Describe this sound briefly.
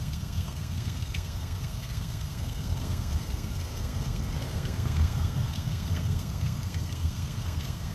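Steady rain falling on grass and bare ground: a continuous hiss with a strong low rumble underneath.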